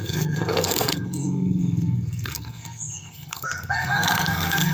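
A rooster crowing, starting about three and a half seconds in, after a few faint clicks near the start.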